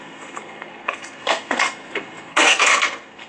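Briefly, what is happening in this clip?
Metal tools and parts clinking and clattering as they are handled on a workbench: a series of short knocks.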